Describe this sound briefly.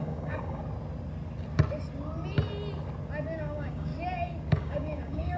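A basketball bouncing on an asphalt street.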